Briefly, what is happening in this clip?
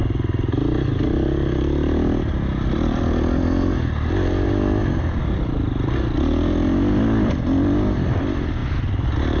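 Enduro dirt bike engine ridden along a rough trail, its revs rising and falling again and again as the throttle is worked, with occasional clattering.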